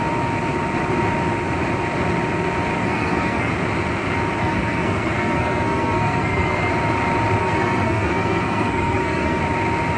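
Steady jet aircraft noise on an airport apron: an even rush with a constant high whine running through it.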